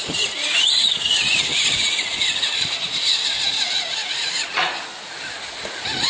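Electric motor and gear drive of a Tamiya CR-01 radio-controlled rock crawler whining, the pitch rising and falling with the throttle as it crawls over dirt and onto rock. A sharp click about five seconds in.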